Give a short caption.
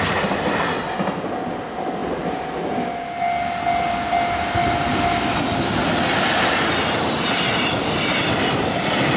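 Long freight container train passing close by, its wheels beating a steady clickety-clack over the rail joints.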